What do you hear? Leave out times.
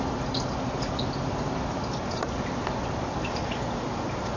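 Aquarium filter running: a steady trickle of water over a low hum, with a few sharp clicks scattered through.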